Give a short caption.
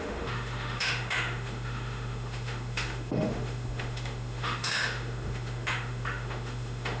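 Dishes and cutlery clinking and knocking: a scatter of separate strikes.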